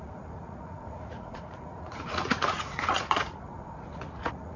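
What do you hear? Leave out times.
Unboxing handling noise: a zippered carry case opened and handled, with cardboard packaging and its foam insert rubbed, tapped and slid apart in scattered clicks, scrapes and rustles.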